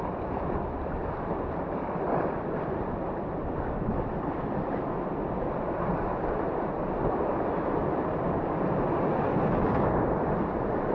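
Rushing whitewater of a river rapid heard from an inflatable kayak running through it: a steady, noisy rush with wind buffeting the microphone. About nine and a half seconds in, the water surges louder for a moment.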